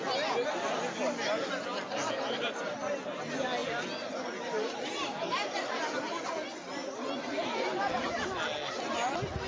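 Crowd chatter: many voices talking at once, overlapping with no single voice standing out.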